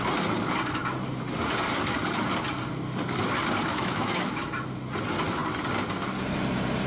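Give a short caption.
Screw-type wood chipper with a 14 hp petrol engine running steadily while its auger crushes branches into chips, with wood cracking and splintering.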